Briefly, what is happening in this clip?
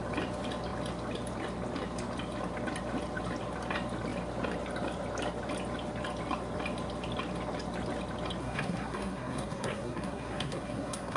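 Steady trickling and dripping of aquarium water, with many small ticks, over a low even hum.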